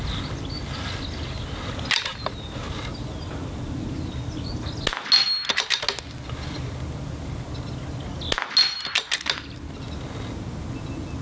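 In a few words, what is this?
rifle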